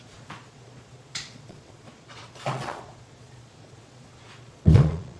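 Handling noises: a few light clicks and knocks, then a louder, low thump about four and a half seconds in, followed by two or three smaller knocks.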